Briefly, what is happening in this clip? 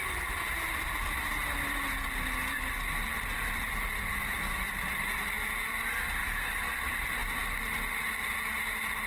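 Dwarf race car's motorcycle-derived engine running hard and steady, heard from on board the car, with its pitch sagging and rising slowly over the lap.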